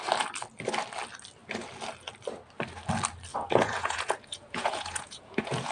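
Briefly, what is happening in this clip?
A bare hand squeezing and kneading a moist mix of soaked soya chunks, sliced onion, mustard paste and mustard oil in a plastic bowl.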